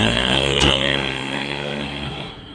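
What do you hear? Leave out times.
Small off-road engines of quad ATVs revving and running, pitch climbing and falling as throttles are blipped, the sound swelling and fading as machines move about.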